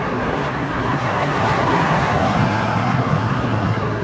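Road traffic noise, with a vehicle passing that swells about two seconds in and then fades.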